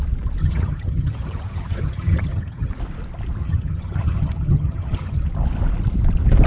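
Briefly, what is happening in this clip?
Wind buffeting the microphone in a steady low rumble, with small waves lapping at the shoreline rocks.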